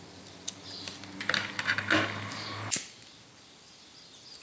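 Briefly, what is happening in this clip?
Scissors snipping polypropylene macramé cord.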